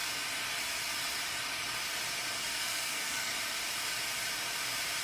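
Handheld gas torch burning with a steady hiss as its blue flame heats a steel bluing tray to heat-blue a screw.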